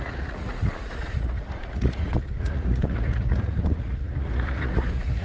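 Wind buffeting the microphone and tyres rolling over a dirt trail on a fast mountain-bike descent, with scattered knocks and rattles from the bike over bumps.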